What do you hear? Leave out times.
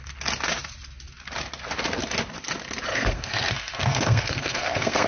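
Black plastic poly mailer bag crinkling and rustling as a cardboard-wrapped VHS tape is pushed into it, with a couple of dull knocks.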